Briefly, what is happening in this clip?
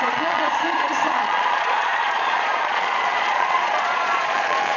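Concert audience applauding and cheering.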